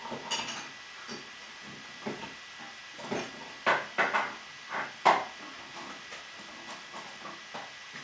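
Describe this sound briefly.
Scattered light clicks and knocks of objects being handled, at irregular intervals.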